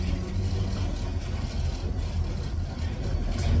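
A low, steady background rumble with no other clear event. A woman's voice starts a word right at the end.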